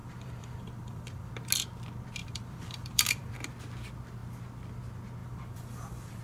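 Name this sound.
LEGO bricks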